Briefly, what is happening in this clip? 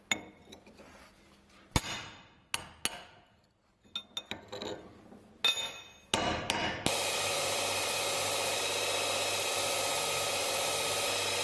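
Clanks and knocks of steel being handled and clamped in a vise.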